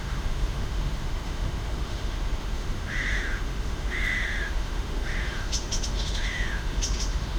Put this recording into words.
in a hurry, had to escape the rain, which quickly approached while recording, (Sony PCM D50, Primo EM 172)